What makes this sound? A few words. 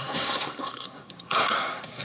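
espresso machine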